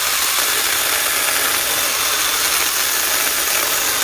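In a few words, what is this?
chainsaw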